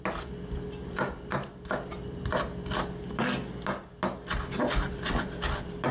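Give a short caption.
Chef's knife dicing a Roma tomato on a wooden cutting board.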